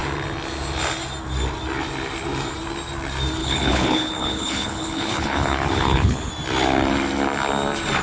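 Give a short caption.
Electric Mikado Logo 600 SE radio-controlled helicopter in aerobatic flight: a high steady whine from its motor and drive, with the rotor blades whooshing.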